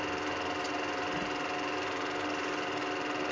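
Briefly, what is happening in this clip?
Film projector running steadily: a constant mechanical whir with several steady tones and a few faint knocks.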